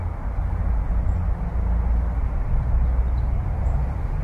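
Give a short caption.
Outdoor city ambience.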